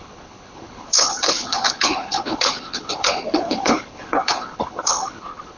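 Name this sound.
clicking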